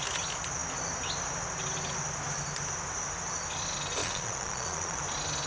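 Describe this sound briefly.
Outdoor ambience through a security camera's microphone: a steady hiss with a constant high-pitched whine, and a few faint ticks.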